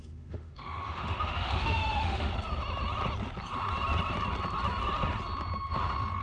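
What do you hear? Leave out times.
Hosim RC truck's electric motor and drivetrain whining as the throttle comes and goes, over the rumble and rattle of the chassis and tyres bouncing across a dirt track, heard from a camera mounted on the truck.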